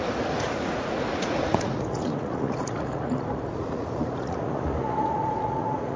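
Calm sea water lapping and dripping against a kayak's hull, with a few light clicks. A faint low hum comes in about one and a half seconds in, and a brief steady tone sounds near the end.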